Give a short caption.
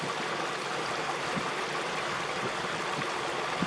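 Steady rush of running water, like a small stream or irrigation channel flowing, with an even, unchanging level throughout.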